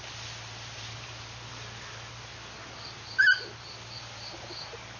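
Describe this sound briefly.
Forest insects trilling steadily in pulses.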